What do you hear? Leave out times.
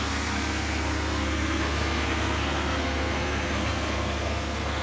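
Massey Ferguson 375's four-cylinder diesel engine running hard under heavy load.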